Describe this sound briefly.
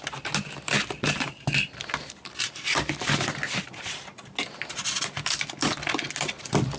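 Cardboard blaster box being opened by hand: packing tape cut and torn, and the cardboard flaps and taped insert rustling, crinkling and clicking in irregular bursts, with a few short pauses.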